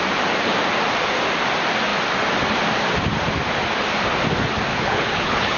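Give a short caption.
Shallow stream water flowing and rippling over a sandy, pebbly bed: a steady, even rushing hiss.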